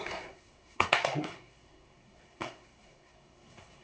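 A few light clicks and a brief swish of a paintbrush being worked in a metal watercolour paint tin: one click about a second in with a short scrub after it, another single click later, and a faint tap near the end.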